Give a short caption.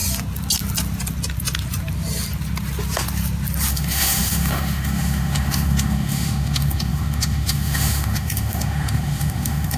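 Small fire of dry twigs and grass burning, with scattered crackles and pops over a steady low rumble.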